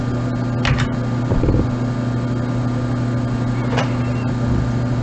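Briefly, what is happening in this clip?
Steady low electrical hum, with a few soft clicks and knocks scattered through it.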